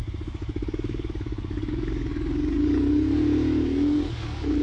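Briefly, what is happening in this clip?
Royal Enfield Himalayan's single-cylinder engine running as the motorcycle rides a rough dirt track, with clattering from the bike over the uneven ground.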